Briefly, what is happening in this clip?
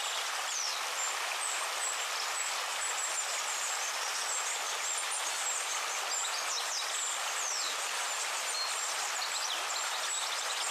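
Steady rush of river water, with scattered high, quick chirping calls throughout.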